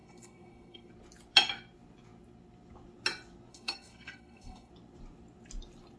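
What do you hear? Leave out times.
Eating utensil clinking lightly against a plate: sparse clicks over a faint steady hum.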